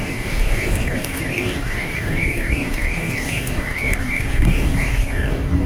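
A baitcasting fishing reel being cranked to bring in a hooked fish, giving off a thin high whine that wavers up and down several times a second and fades out near the end. Under it, wind buffets the microphone with a steady low rumble.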